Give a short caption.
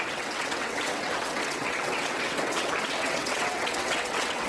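An audience applauding: dense, steady clapping from many hands that keeps up at an even level throughout.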